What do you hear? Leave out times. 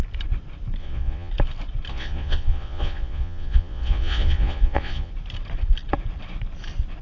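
Mountain bike rolling fast down a dirt singletrack: a low rumble of the tyres on the trail, with frequent clicks and knocks as the bike rattles over bumps and roots.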